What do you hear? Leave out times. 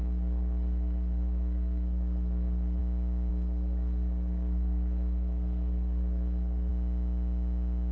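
Loud, steady electrical mains hum with a buzzy series of overtones, running unchanged and without any break.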